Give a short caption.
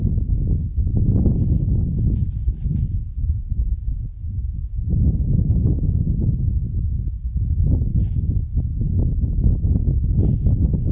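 Wind buffeting the camera microphone on open lake ice, a loud low rumble that swells and eases in gusts.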